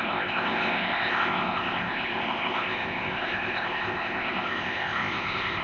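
Marine travel lift's engine and hydraulics running steadily while it lifts a sailboat in its slings: a continuous mechanical hum with several steady tones.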